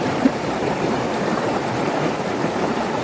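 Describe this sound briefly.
Mountain stream rushing and splashing over rocks in small cascades, a steady, even rush of water.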